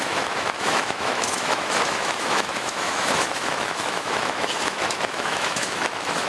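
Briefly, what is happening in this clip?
Heavy rain falling steadily, with a dense run of sharp, close drop hits.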